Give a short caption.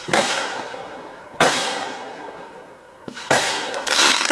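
Brothers Fireworks High Falutin 500-gram firework cake firing shot after shot.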